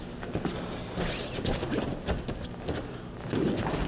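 Wrestling shoes scuffing and stepping on a foam grappling mat as one man shoots in on another, then a heavy thump near the end as both bodies hit the mat in the leg-hook takedown.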